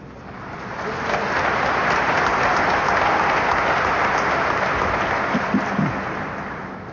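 Audience applauding, building up about half a second in and dying away near the end.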